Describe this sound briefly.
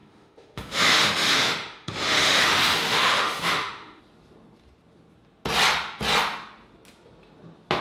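Mob griptape being rubbed and pressed onto a skateboard deck by hand: a run of short gritty rubbing strokes.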